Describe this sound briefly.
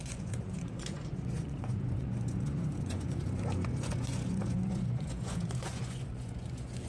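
Plastic shrink-wrap crinkling and tearing as it is peeled off a cardboard Funko Mystery Minis blind box.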